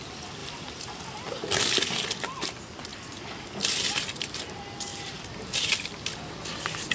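Handfuls of soaked, drained rice scooped up and dropped into a pot of boiling water. Three short splashing, grainy rushes come about two seconds apart.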